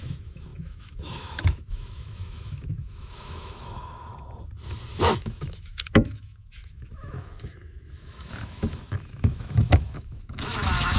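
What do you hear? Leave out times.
Hands and tools working on boat wiring: scattered clicks and taps of terminals and wire being handled, over a steady low rumble.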